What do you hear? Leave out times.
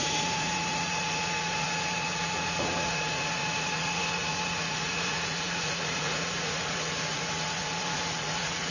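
Band sawmill sawing a camphor log: steady machine noise with a constant low hum and high whine.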